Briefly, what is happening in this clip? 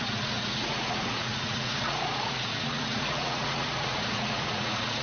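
Truck-mounted wood chipper running under load as a crane grapple feeds it logs and branches. Its engine note wavers up and down as the wood goes in, over a steady dense hiss.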